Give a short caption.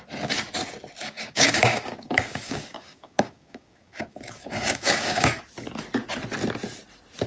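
Packing tape on a cardboard box being cut with a blade and pulled off in short, separate scrapes and rips.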